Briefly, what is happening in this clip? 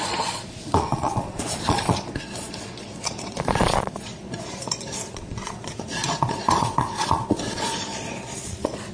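Metal spoon and steel kitchen vessels clinking and scraping as cooled spice masala is moved into a mixer-grinder jar.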